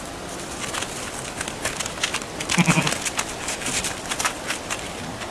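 A Finnish landrace sheep gives one short, low bleat about three seconds in. Scattered crisp clicks and crunches come before and after it.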